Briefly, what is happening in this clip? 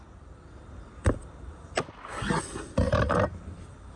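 A series of short rasping scrapes as charred grilled bananas are slid off metal skewers and handled on a wooden cutting board.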